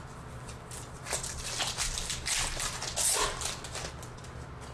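Plastic-foil wrapper of a trading card pack being torn open and crinkled: a run of crackly rustles starting about one and a half seconds in, loudest around two and a half to three and a half seconds in, then dying away.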